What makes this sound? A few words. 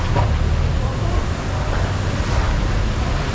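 traffic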